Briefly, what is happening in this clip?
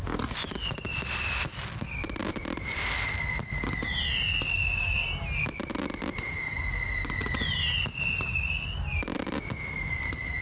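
Aerial fireworks display: a steady barrage of mortar launches and shell bursts with crackling.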